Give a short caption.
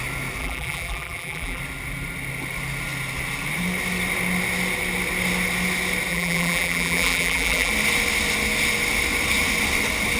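Jet ski engine running under way over a steady rush of wind and water.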